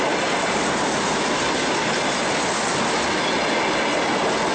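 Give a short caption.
Freight train wagons rolling past close by: a steady, loud rumble of steel wheels on the rails.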